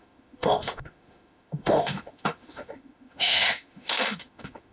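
Two sharp cracks a little over a second apart, then two short hissing bursts and more cracks near the end, typical of airsoft gunfire.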